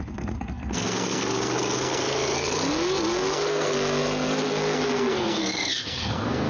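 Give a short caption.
High-horsepower drag race car engines.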